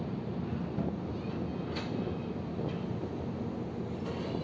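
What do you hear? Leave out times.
Steady low rumble of the car ferry's engines running.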